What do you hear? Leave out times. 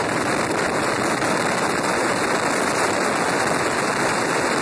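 Steady, loud rush of wind over the microphone of a camera on a motorcycle at road speed. The wind covers the bike's engine, with no clear engine note standing out.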